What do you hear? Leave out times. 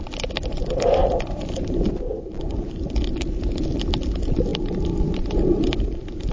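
Underwater sound picked up by a camera held below the surface on a reef.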